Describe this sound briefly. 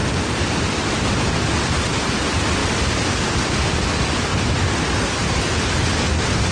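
Steady rain falling hard.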